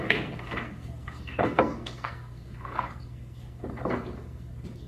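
Pool balls clacking on a pocket billiards table: a sharp click at the start, then several hard knocks, the loudest nearly two seconds in, and a couple more spaced about a second apart.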